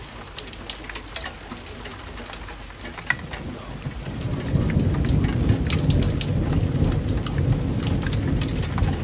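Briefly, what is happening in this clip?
Rain with scattered drop clicks throughout.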